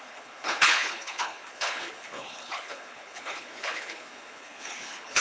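Thin aluminium plate clanking and rattling against the slats of a CNC plasma table as the cut plaque and loose cut-out pieces are lifted from the sheet: a string of sharp metallic knocks, the loudest about half a second in and another near the end.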